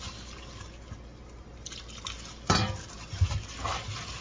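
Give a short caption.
Thick gram-flour pakora batter with sliced onions being mixed by a plastic-gloved hand in a stainless steel bowl: a steady wet squishing and stirring, broken by a few sharp clicks.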